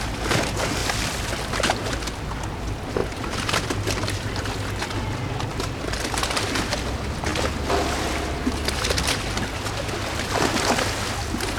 Soundscapes > Urban
Venise Gondola Lapping water
Small waves create splashes against gondolas, on a shore of Venice near San Marco's Square, Venice, Venice, winter 2025 in the morning. The evergoing shuttles make some low rumble in the background. AB omni stereo, recorded with 2 x EM272 Micbooster microphones & Tascam FR-AV2